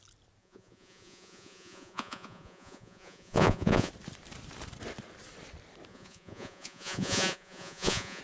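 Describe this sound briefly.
Handling noises close to the microphone: a few short rustling scrapes.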